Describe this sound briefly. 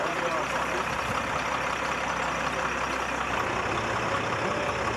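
A military troop-carrier truck's engine running steadily, with low hum.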